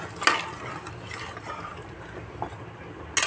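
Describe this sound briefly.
Metal spatula stirring a watery mutton curry in a pressure cooker, scraping and knocking against the pot in irregular strokes.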